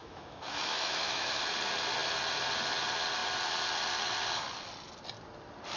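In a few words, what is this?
power tool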